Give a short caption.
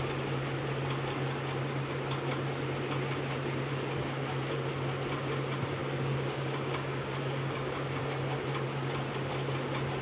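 A steady low hum under an even hiss, unchanging throughout, with a few faint scattered ticks.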